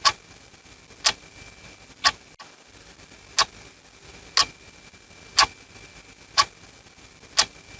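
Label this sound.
train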